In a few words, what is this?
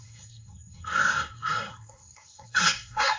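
goose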